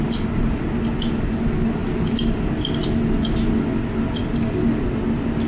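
Boning knife cutting meat off a side of beef along the bone: a scatter of short, crisp clicks and scrapes from the blade working against bone and tissue, over a steady low hum.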